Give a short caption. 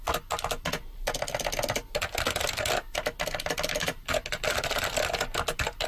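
Computer keyboard typing: a rapid, continuous stream of keystroke clicks with a few brief pauses.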